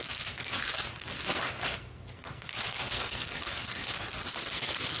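Small sealed plastic bags of diamond-painting drills crinkling and crackling as they are handled and laid down, with a short lull about two seconds in.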